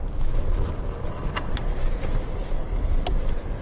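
Riding noise of an Inmotion Climber electric scooter on the move: a steady low wind rumble on the microphone with wheel noise, and two sharp clicks, one a little before halfway and one near the end.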